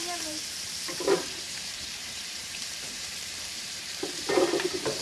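Pork ribs frying in a pot, giving a steady sizzling hiss. A few short voice sounds break over it near the start, about a second in, and again near the end.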